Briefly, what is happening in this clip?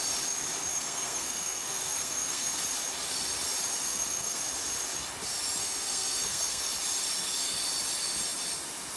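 Passenger carriages of a steam-hauled train rolling on a curve, heard from a carriage window.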